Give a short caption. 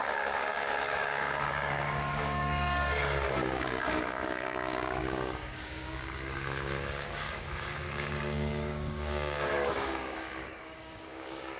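SAB Goblin 700 Competition electric radio-controlled helicopter flying, its rotor blades and motor making a whine whose pitch rises and falls as it manoeuvres.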